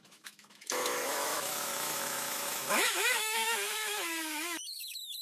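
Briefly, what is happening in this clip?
Gasoline chainsaw ripping lengthwise through an old oak log in a homemade milling jig, the engine at high revs with its pitch wavering under load. The sound comes in several stretches broken by abrupt cut-offs and short near-silent gaps, with a low steady hum in one of the breaks.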